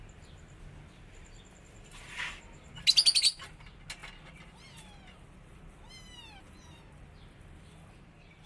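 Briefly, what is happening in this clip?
Kittens mewing.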